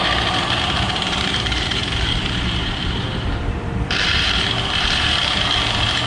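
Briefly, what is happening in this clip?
A 900-watt angle grinder with a flap disc, running free through a homemade SCR speed controller: a steady motor whine.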